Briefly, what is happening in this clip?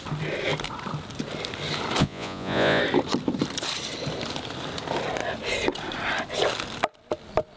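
Wooden pestle pounding in a mortar.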